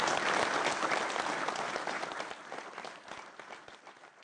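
Audience applauding, loudest at first, then thinning out and dying away near the end.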